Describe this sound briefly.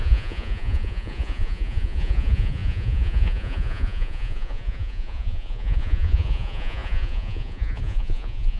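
Mountain bike riding along a dirt trail: tyres crunching over loose dirt and gravel, with scattered rattles and clicks from the bike and a heavy low rumble.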